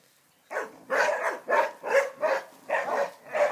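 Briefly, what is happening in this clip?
A pack of Australian Shepherds barking in a raucous, rapid, overlapping chorus.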